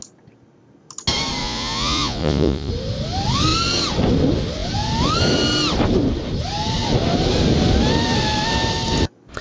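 Miniquad's brushless motors whining in flight, starting about a second in. The pitch sweeps steeply up on hard throttle punches (pops) twice, a couple of seconds apart, and drops back as the throttle is backed off, then settles to a steadier whine.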